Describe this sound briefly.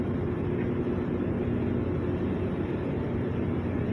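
Steady drone of a ship's onboard machinery heard on deck: a constant hum with two unchanging tones over a noisy wash, with no change in level.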